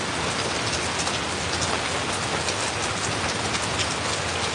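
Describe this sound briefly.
Steady rain falling, an even hiss with frequent sharp ticks of single drops striking close by.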